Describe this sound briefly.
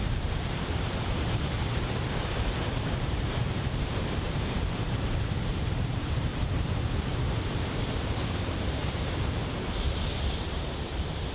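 Steady rushing noise of sea surf breaking against rocky cliffs, mixed with wind buffeting the microphone.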